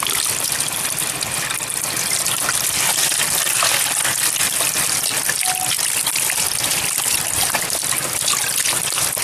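Shallow water trickling steadily down a mud channel into a woven bamboo basket fish trap, with many small splashing ticks.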